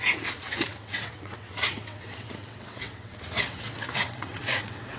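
A gazelle struggling while men hold it down, making irregular clicks, knocks and scuffs, over a steady low hum.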